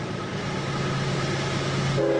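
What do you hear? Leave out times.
Approaching GE ES40DC diesel locomotive sounding its horn for a grade crossing.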